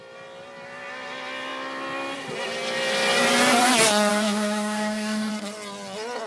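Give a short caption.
Peugeot 206 rally car driven at speed on a tarmac stage.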